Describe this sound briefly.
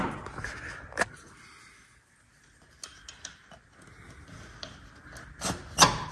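Knocks and clunks of a new front strut and top mount being pushed up into a Camaro's strut tower while its nut is caught.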